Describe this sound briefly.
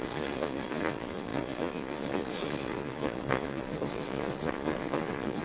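A 1920 steam switcher locomotive rolling along the track, heard from its front pilot close to the rails: a steady rumble of wheels on rail, with occasional sharp clicks as the wheels cross rail joints.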